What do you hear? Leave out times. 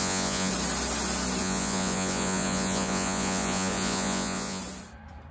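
Wood-Mizer portable bandsaw mill running at high speed, a loud steady machine noise with a low engine tone, opening with a sharp click.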